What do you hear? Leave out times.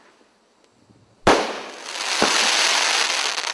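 A 500-gram BM-5003 Sky Bomb firework cake firing shot after shot.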